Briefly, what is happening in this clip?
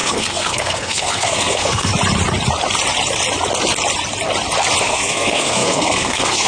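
Floodwater splashing and trickling close to the microphone, a steady run of many small irregular splashes.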